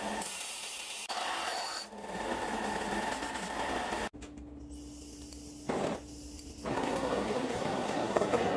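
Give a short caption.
Workshop power tools on steel.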